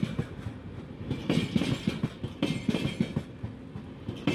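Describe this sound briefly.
LHB passenger coaches of the 22351 Patliputra–Yesvantpur Superfast Express rolling past.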